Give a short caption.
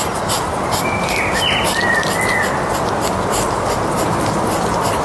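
Scratchy rustling and crunching of hedgehogs foraging and shuffling over gravel, over a steady background hiss. Short chirping bird calls come a few times, in small clusters.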